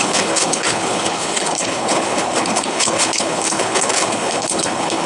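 Scattered light clicks and ticks, a dozen or so at uneven intervals, the sharpest about three seconds in, over a steady room hum.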